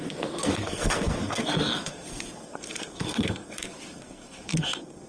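Canon EOS DSLR camera being handled: rustling and scattered light clicks, with two sharper clicks about three and a half and four and a half seconds in.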